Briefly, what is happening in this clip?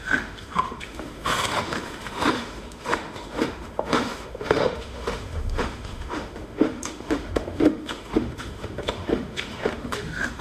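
Biting and chewing into a frosted block of purple ice: repeated crisp crunches and crackles through the whole stretch.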